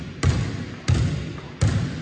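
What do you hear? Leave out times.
A basketball dribbled on a wooden gym floor.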